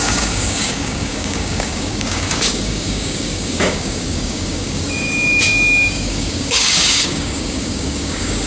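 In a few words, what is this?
paper machine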